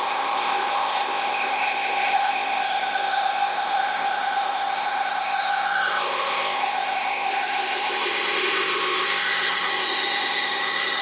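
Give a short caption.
Bäuerle spindle moulder's spindle running free with a steady multi-pitched whine, with no cutter fitted.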